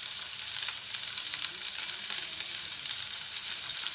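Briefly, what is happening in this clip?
Sliced onions frying in hot oil in a nonstick pan: a steady sizzle with fine crackling pops.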